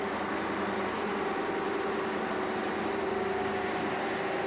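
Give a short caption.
Boat engine running steadily.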